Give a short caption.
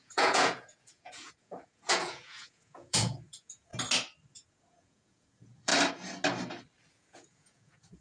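A steel karahi and kitchen utensils clattering and scraping on a gas stove in about seven short, separate knocks as the pan is set over the burner.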